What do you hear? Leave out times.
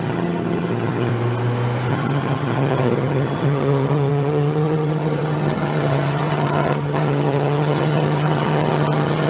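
Open-wheel formula race car's engine heard from onboard at racing speed, its pitch climbing through the revs and dropping sharply at each gear change.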